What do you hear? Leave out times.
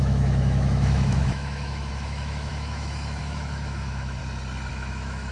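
Heavy truck engine running steadily.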